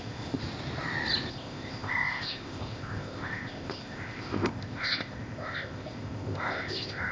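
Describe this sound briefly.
Birds calling in a run of short, repeated calls, some close together.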